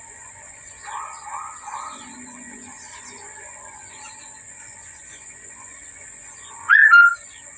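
A bird's short, sharp two-note call near the end, the loudest sound, preceded about half a second in by a few soft chirps, over a faint steady high-pitched background hum.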